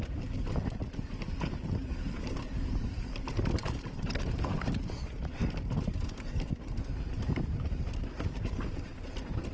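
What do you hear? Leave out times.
Mountain bike descending a rocky dirt trail: tyres rolling and clattering over rocks and ruts, with a dense run of sharp knocks and rattles from the bike over a steady low wind rumble on the microphone.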